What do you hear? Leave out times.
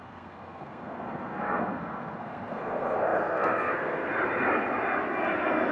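Jet airliner's engines as it climbs out after takeoff and passes close overhead.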